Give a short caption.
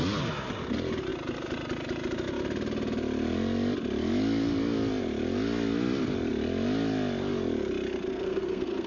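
KTM 300 two-stroke dirt bike engine revving up and down almost constantly under short throttle blips, being ridden slowly over rough, rocky trail.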